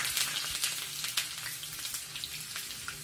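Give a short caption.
Hot oil sizzling and crackling in a steel kadai as a battered mixture deep-fries, with many small pops.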